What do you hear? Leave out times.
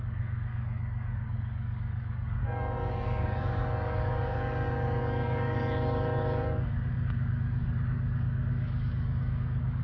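Union Pacific diesel freight locomotive sounding its multi-note air horn as it approaches.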